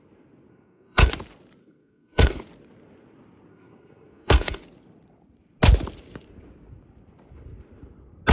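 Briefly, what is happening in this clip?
AR-15 rifle firing seven single shots at an uneven pace, the last three in quicker succession, each crack trailing off in a short echo.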